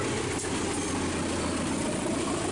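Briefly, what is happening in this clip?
A diesel locomotive and its passenger coaches passing.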